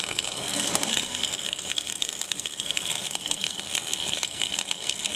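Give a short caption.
Flux-cored wire-feed welding arc burning steadily: a continuous, dense sizzling crackle, strongest in the high range.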